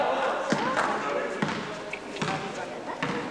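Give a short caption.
Basketball game in a large sports hall: a basketball bouncing on the court floor at intervals, amid players' shouts and calls that are never clear enough to make out as words.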